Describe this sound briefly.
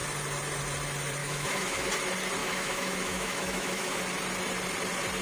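Countertop blender running steadily, blending oats, banana and peanut butter into a smoothie.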